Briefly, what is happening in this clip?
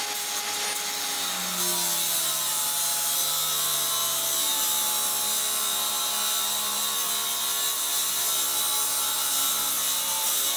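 Corded angle grinder with a cut-off disc cutting steel, its loud hiss running throughout.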